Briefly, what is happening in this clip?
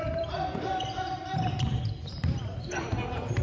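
A basketball bouncing on a wooden sports-hall floor during play, with players' voices and shouts carrying through the large hall.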